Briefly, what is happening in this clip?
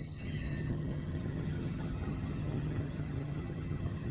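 Freight cars rolling past on a curve: a steady rumble of wheels on rail.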